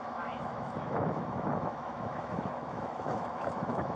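Wind and handling noise on a body-worn camera's microphone as the wearer walks, with indistinct voices of people nearby, clearest about a second in.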